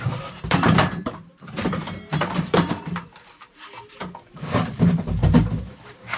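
Clattering and knocking of household items being picked up and set down, including a wooden frame knocking against other things, with a heavy thud about five seconds in.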